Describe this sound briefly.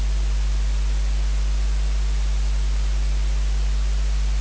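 Steady low electrical hum, a few fixed low tones that do not change.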